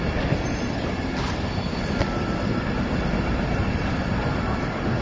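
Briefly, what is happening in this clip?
Steady outdoor background rumble, heaviest in the low end.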